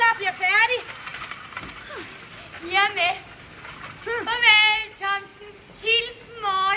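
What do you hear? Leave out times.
A person's voice calling out in short, high-pitched phrases, several times.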